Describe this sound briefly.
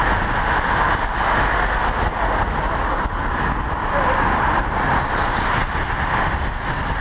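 Steady wind rushing over a helmet camera's microphone on a road bike riding at speed.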